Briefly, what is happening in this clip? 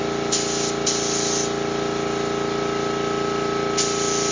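Iwata LPH 80 spray gun hissing as it sprays paint in repeated passes, the air flow dipping and starting again between passes.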